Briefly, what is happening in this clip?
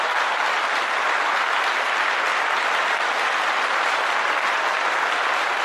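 A crowd applauding: dense, steady clapping that starts abruptly, holds evenly.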